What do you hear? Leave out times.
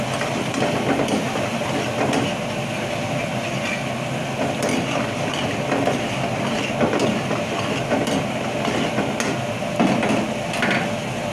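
Metal ladle stirring thick curry gravy in a metal kadai.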